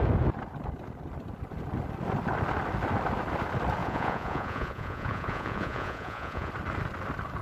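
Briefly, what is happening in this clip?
Wind rushing over the microphone of a moving vehicle, mixed with road noise.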